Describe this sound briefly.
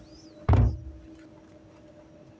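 Cambridge IELTS books being handled and set down on a desk: a series of irregular thuds and knocks.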